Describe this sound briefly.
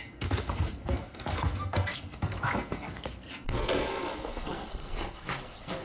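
A dog's claws and paws clattering and tapping rapidly against a door's clear window panels as it stands up and paws at the door.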